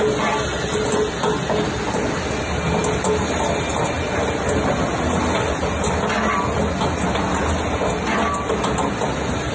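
Laska double-shaft Z-arm mixer running, its two Z-shaped kneading arms turning in the stainless-steel trough. A steady mechanical hum with scattered sharp clicks and knocks.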